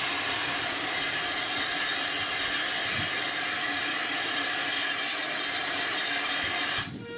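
Caledonian Railway No. 419, an 0-4-4 tank steam locomotive, standing with steam hissing loudly and steadily. The hiss cuts off about six and a half seconds in, and a short steam whistle sounds at the very end.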